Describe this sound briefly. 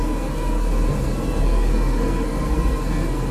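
A steady low rumbling drone under a hiss, with a thin, steady high tone running through it.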